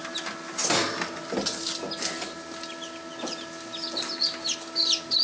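Newly hatched chicks peeping in short, high cheeps that come thicker in the second half. About half a second in there is a clatter of plastic as the incubator's clear dome lid is lifted off.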